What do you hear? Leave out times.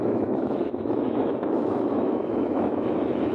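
Steady, loud wind noise rushing over a phone's microphone while riding a moving motorbike, with the ride's road and engine noise buried in it.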